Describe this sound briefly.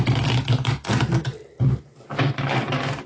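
A deck of oracle cards being shuffled by hand: rapid, irregular flicking and clicking of the cards in two or three bursts.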